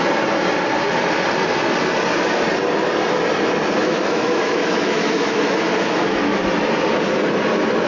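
Gas burner blowing a steady flame onto the hot bulb of a Tuxham two-stroke hot-bulb semi-diesel, preheating the bulb before the engine can be started. The rushing noise is even, with no firing beat.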